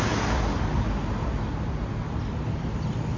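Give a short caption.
Street traffic noise: a steady low rumble.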